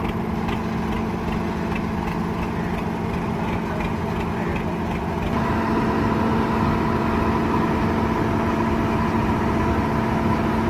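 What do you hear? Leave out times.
Heavy farm diesel engines running steadily.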